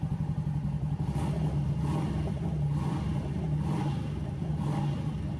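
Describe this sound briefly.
Harley-Davidson Sportster 1200's air-cooled V-twin starting on a freshly installed battery: it catches at once and runs loud and steady.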